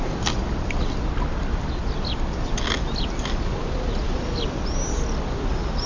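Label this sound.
bird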